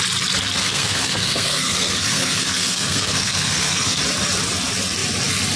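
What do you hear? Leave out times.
Raw beef chunks sizzling in hot oil in a wok while being stirred and turned with a wooden spatula: a steady frying hiss.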